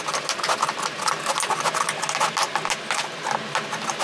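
Short redwood slats clacking and knocking against each other and the workbench top as they are handled and laid out: many quick, irregular wooden knocks, several a second.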